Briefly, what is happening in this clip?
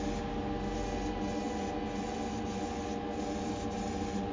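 Motip grey primer aerosol can spraying in quick, repeated short bursts, a hiss that keeps stopping and starting. A steady low hum runs underneath.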